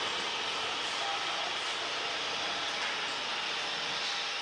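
Automatic bag-packing line running: a steady mechanical din from the belt conveyor and the bag-closing sewing machine unit, with no distinct strokes or changes.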